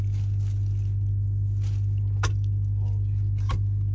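Clear protective plastic film crinkling and rustling as it is peeled off the bunk of a new truck's sleeper cab, with two sharp clicks partway through. A loud steady low hum runs underneath.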